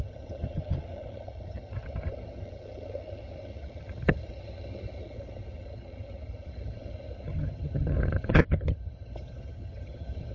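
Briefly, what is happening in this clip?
Water heard from just below the surface: continuous muffled sloshing and bubbling around snorkellers.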